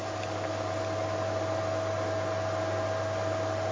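Steady low electrical hum under a faint even hiss, with a thin steady whine above it: the background noise of the recording chain.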